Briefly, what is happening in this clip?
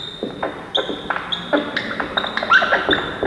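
Dry-erase marker writing on a whiteboard: a string of short strokes, many with a brief high squeak.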